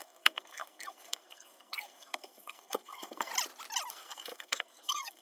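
Rapid high-pitched chirps and squeaks, short and gliding in pitch, with sharp knocks scattered among them as sawn log sections are handled.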